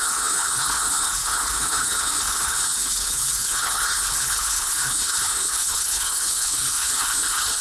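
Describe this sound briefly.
Steady hiss of dental suction and an ultrasonic scaler's water spray during teeth scaling, swelling and easing several times as the tip moves around the teeth.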